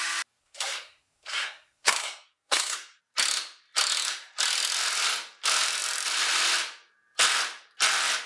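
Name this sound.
drill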